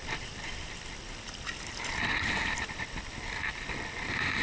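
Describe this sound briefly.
A small crappie being reeled in and swung out of the water on a fishing line: splashing at the surface mixed with scattered clicks and rattles from the rod and reel.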